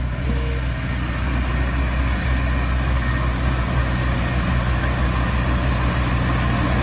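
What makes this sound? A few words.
diesel engine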